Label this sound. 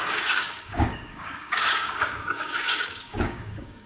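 wire mesh machine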